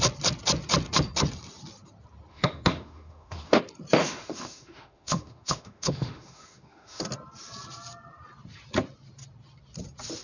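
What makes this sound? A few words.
knife chopping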